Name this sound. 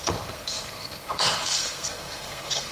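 hammer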